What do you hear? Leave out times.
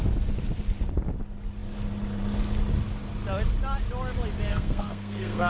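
Inflatable boat's outboard motor running under way, its engine note stepping up and down several times. Wind buffets the microphone, water rushes past, and there are occasional thumps as the hull meets the chop.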